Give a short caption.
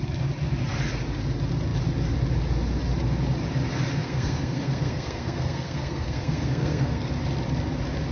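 Car driving, heard from inside the cabin.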